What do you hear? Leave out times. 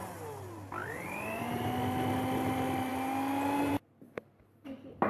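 Electric hand mixer running with its beaters in a bowl of banana bread batter.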